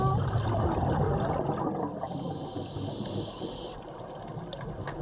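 Scuba regulator breathing underwater: a loud gurgle of exhaled bubbles for about two seconds, then a quieter stretch with the hiss of an inhalation.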